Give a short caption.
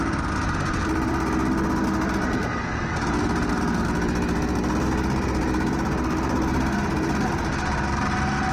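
1986 Honda Odyssey buggy's single-cylinder four-stroke engine running under throttle on a dirt trail.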